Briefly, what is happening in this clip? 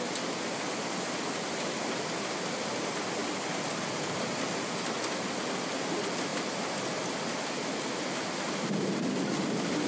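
Steady rain falling throughout.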